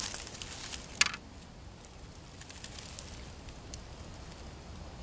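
A metal fork set down on a plastic cutting board, one sharp clack about a second in, after a brief rustle.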